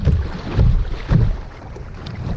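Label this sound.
river water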